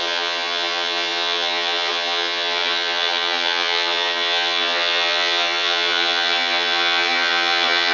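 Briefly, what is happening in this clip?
JR Freight EF210 electric locomotive moving off under power.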